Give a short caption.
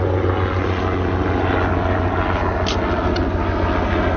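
A steady low engine drone with a few faint clicks.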